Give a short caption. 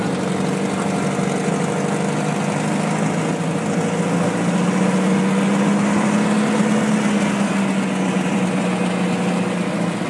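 Small dumper truck's Mini four-cylinder petrol engine running steadily.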